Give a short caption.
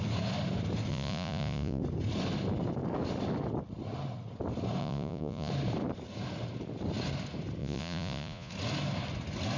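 The Raminator monster truck's big supercharged Hemi V8 idling with a pulsing, uneven lope.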